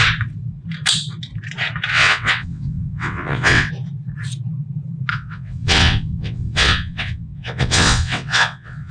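Small magnetic balls clicking and snapping together as they are pulled apart and rejoined by hand, in irregular clusters of sharp clicks with several loud snaps spread through. A steady low hum sits underneath.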